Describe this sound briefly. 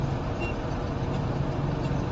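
An engine running steadily aboard a river car ferry.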